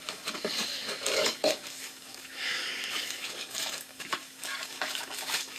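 A boxed mug being unpacked by hand: scattered clicks and rustling of the cardboard and packaging, with one sharp knock a little under two seconds in.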